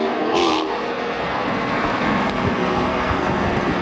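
Dodge muscle cars running at highway speed: a steady engine drone mixed with road and wind noise. A brief louder, higher sound comes right at the start.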